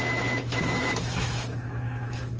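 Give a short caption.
Epson WorkForce WF-7720 inkjet printer's mechanism working: a few clicks.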